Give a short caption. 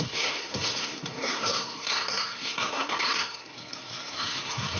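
Dry, light freeze-dried vegetable pieces rattling and clicking as they slide off a metal freeze-dryer tray into a stainless steel bowl, with the tray knocking against the bowl.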